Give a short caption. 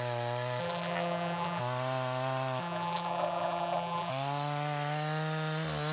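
Two-stroke petrol chainsaw cutting through a felled tree trunk, the engine note wavering up and down as the chain bites into the wood.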